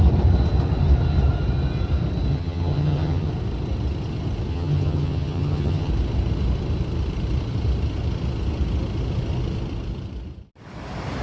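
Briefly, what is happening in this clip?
A tram passing close by.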